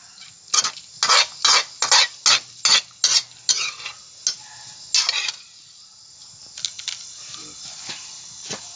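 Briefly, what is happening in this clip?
Kitchen utensils clinking and scraping against a metal wok and a mesh strainer as boiled fern greens are lifted out.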